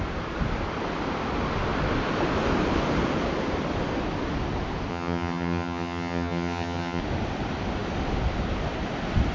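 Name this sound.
ocean surf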